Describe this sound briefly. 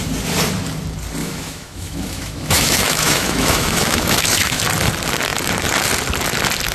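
Crinkling, crackling rustle close to the microphone.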